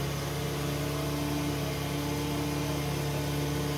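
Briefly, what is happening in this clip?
Old log skidder's diesel engine running steadily, heard from inside its open cage cab.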